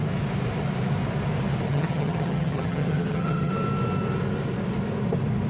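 Steady rushing of air around a glider's cockpit in aerobatic flight, with no engine. A faint short high tone sounds about halfway through.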